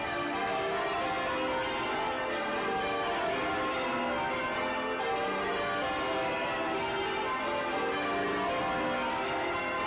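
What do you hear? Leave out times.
Change ringing on Leeds Parish Church's ring of twelve bells, cast by Taylor in 1932, heard close up inside the bell chamber. The bells strike one after another in quick, unbroken succession, each note ringing on under the next.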